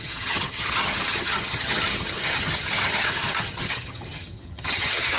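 A sheet of tracing paper rustling and crinkling in irregular bursts as it is handled, with a brief lull near the end.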